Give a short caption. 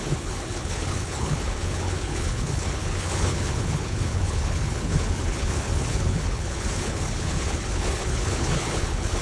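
Rain on a car's roof and windshield heard from inside the cabin: a steady dense hiss with a low rumble underneath.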